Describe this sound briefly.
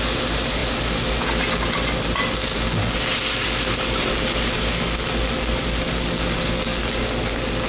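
Sausage, zucchini and bread sizzling steadily on a flat steel griddle that has been switched off and is cooking on its leftover heat. Metal spatulas scrape and tap on the plate now and then as the zucchini slices are lifted onto the bread.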